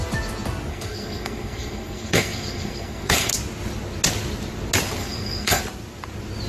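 Small camping axe with a steel head cut from a circular saw blade chopping into a thin green sapling: five sharp strikes, starting about two seconds in and coming a little under a second apart.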